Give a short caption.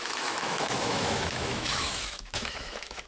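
Protective masking film being peeled off a cell-cast acrylic sheet: a crackling, tearing sound in several long pulls separated by short pauses.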